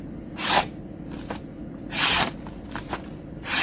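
A sharp knife blade slicing through a sheet of paper: three short slicing swishes about a second and a half apart, with fainter paper rustles between, as the edge is tested for sharpness.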